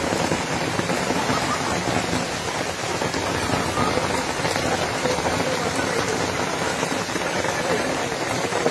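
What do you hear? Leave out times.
Heavy rain pouring down over a fast, flooded river: a steady, dense hiss of rain and rushing water.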